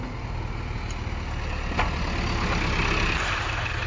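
JCB backhoe loader's diesel engine running steadily at low revs. About halfway through there is a sharp click, and after it the engine sound carries more hiss and a faint high whine.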